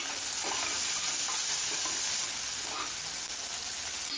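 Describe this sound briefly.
Chopped green chillies and garlic sizzling in oil in an aluminium kadhai while a steel spoon stirs and scrapes them in short strokes.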